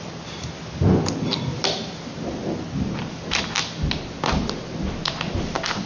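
Small plastic toys being handled and set down on a wooden floor: a string of light clicks and taps, a few in the first couple of seconds and more, some sharper, in the second half.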